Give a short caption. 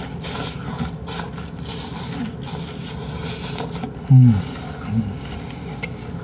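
Crunching bites into a crispy fried chicken thigh, the batter crackling.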